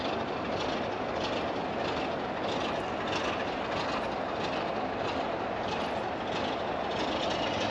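Diesel-hauled passenger train pulling away from a station, heard from a carriage: a steady loud rumble from the locomotive and running gear, with faint regular clicks about twice a second. It grows slightly louder near the end.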